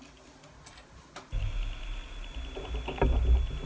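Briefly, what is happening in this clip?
Plastic LEGO bricks clicking and snapping together and pieces knocking on a tabletop as a carriage model is assembled by hand.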